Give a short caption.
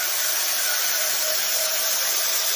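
Harbor Freight portable bandsaw (portaband) running and cutting through a bent metal exhaust tube, a steady whir with the blade rasping through the steel.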